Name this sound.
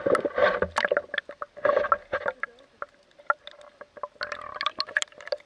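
water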